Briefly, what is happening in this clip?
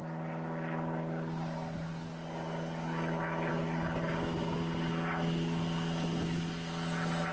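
Electric outrunner motor and propeller of a radio-controlled scale Tiger Moth biplane droning steadily in flight.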